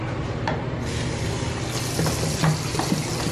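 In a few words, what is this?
water tap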